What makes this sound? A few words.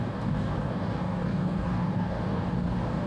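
background noise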